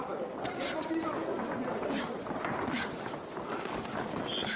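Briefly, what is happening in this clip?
Men's voices shouting from ringside in a sports hall, with several sharp smacks of boxing gloves landing during the exchanges.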